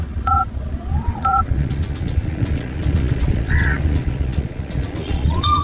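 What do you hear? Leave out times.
Smartphone keypad dialing tones.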